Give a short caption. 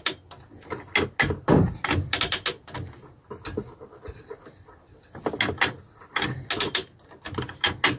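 Irregular metal clicks, clinks and knocks from hand work on the gearbox and its mounting bolts as it is fitted to the engine, coming in clusters with short pauses between them.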